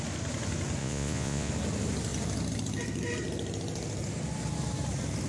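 A procession of large touring motorcycles riding slowly past close by, their engines running together as a loud, steady low drone.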